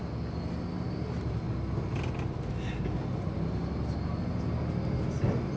Soundscapes > Urban
amb bus roma italy kengwai cct
Journey on a bus in Rome. Recorded with a Zoom H1n, low-cut at 80 Hz. 22/10/2025 – 3:00 PM